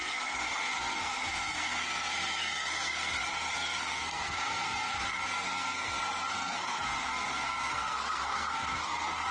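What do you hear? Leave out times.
Handheld hair dryer running steadily: a constant rush of air with a high motor whine.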